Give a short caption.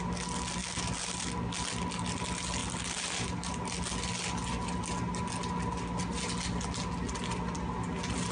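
A fabric cat play mat rustling in irregular bursts as a cat paws at it and burrows underneath.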